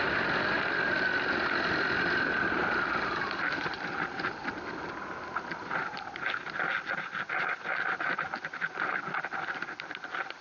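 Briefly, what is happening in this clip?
Paramotor trike engine running throttled back during the landing approach, a steady hum with wind rushing past the wing-mounted microphone.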